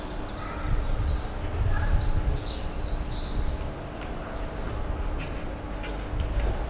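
Small birds chirping in a run of quick, high, arching calls, busiest about one and a half to two and a half seconds in, over a low background rumble.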